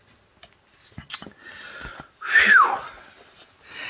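A light click and a faint rustle as a paper sticker sheet is handled, then a short breathy exhale with a falling whistle-like tone.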